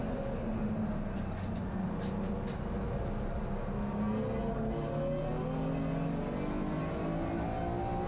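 BMW M3 race car's engine at racing speed, heard from inside the cockpit: the engine pitch dips about three seconds in, then climbs steadily as it accelerates. A few sharp clicks come about two seconds in.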